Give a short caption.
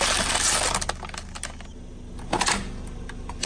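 Car tyres rolling over and crushing brittle objects.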